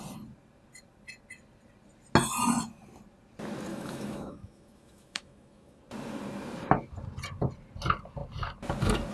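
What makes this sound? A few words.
knife chopping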